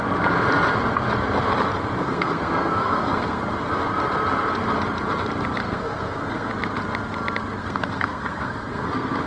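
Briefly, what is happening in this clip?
ATV engine running under way off-road, its pitch rising and falling with the throttle.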